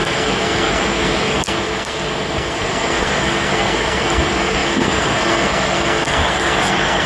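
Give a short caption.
Small cooling fan on the driver's heatsink running steadily, with a faint steady hum from the running circuit.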